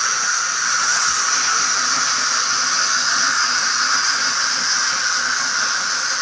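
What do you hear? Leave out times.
Several clockwork wind-up walking mechanisms, the wind-up bases of a Galt Robo Modeling kit, whirring steadily as the toys walk: an even, high-pitched whir.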